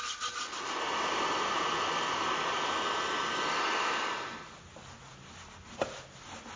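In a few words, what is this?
scrubbing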